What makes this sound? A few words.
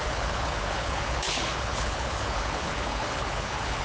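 bottle hit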